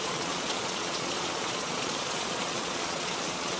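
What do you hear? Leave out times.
Steady rain falling: an even hiss dotted with countless small drop ticks, holding the same level throughout.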